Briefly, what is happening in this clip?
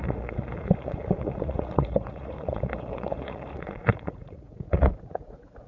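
Underwater sound picked up by a camera lying submerged in fresh water.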